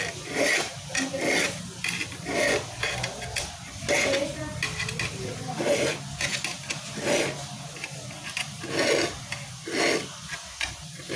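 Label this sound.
hand file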